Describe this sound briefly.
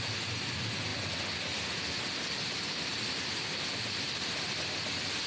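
Severe storm: heavy rain and strong wind make a loud, steady rushing.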